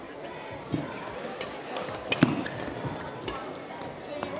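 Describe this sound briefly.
Sounds of a badminton match in an arena hall.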